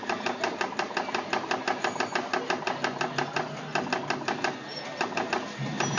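Antique coin-operated Texas Ranger Gatling gun arcade game firing: a rapid mechanical clatter at about six clicks a second, pausing briefly a few times, with a low hum joining near the end.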